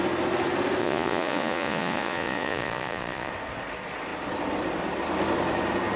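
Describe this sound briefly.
Heavy wheeled farm tractor's diesel engine revving hard under load, towing a stuck SUV out of mud. It comes in three long surges, each rising in pitch, with a whine above.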